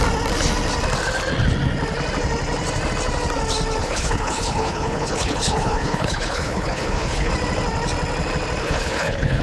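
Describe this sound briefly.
Losi Night Crawler RC rock crawler driving over boulders: its electric motor and geared drivetrain whine, the pitch rising and falling with the throttle, over the scrape and knock of the tyres and chassis on rock.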